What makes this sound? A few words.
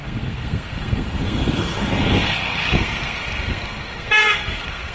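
traffic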